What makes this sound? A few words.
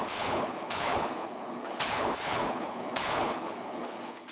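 pistol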